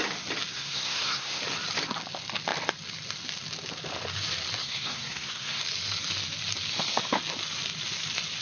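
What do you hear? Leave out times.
Zucchini slices and garlic sizzling in hot oil in a black frying pan, a steady frying hiss with a few light clicks and pops as pieces are pressed down and shrimp are dropped in.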